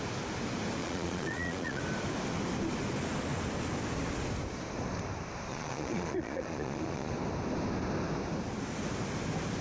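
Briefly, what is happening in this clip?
Loud, steady rushing of whitewater in a river rapid, close around an open canoe.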